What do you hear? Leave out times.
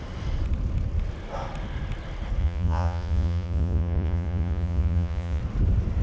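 Wind buffeting the microphone of a bicycle-mounted camera while riding, a steady low rumble. Two louder rushes rise and fall over it.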